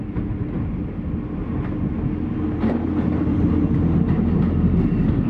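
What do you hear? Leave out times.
North Eastern Railway 1903 electric autocar passing close by.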